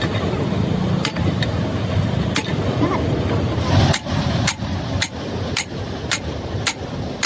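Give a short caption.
Hand hammers driving a steel drift against a large roller bearing on a jaw crusher shaft.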